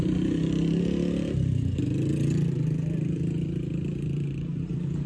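Motorcycle engine running, its note shifting about one and a half seconds in, with a single click about two seconds in.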